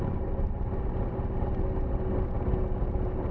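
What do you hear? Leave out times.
2000 Harley-Davidson Sportster 883's air-cooled Evolution V-twin running under way through tapered mufflers fitted with baffles.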